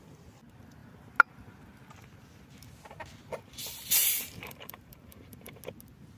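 Campfire crackling with scattered sharp pops, one loud pop about a second in. There is a brief loud hiss a little past the middle.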